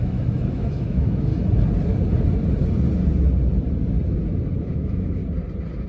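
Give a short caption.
Cabin noise of a narrow-gauge Yokkaichi Asunarou Railway train car under way: a steady low rumble of wheels on rail and running gear.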